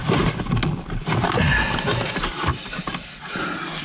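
Irregular clicks, knocks and scraping of a plastic seat-rail trim cover and the metal seat runner being handled and pried at, with a louder scrape about one and a half seconds in and quieter handling near the end.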